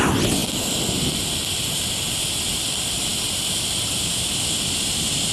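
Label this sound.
Bengal flare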